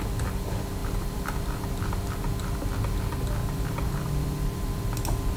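Scattered light clicks from a computer mouse and keyboard over a steady electrical hum and low background rumble.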